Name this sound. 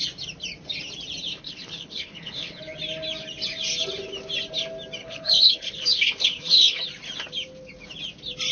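chick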